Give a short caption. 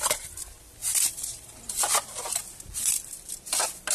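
A series of short, irregular scraping and crunching sounds, about a dozen rasps of uneven spacing.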